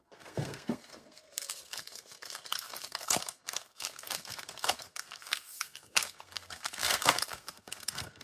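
Foil wrapper of a trading-card pack being torn open and crinkled by hand, a dense run of crackles and rips that stops about a second before the end.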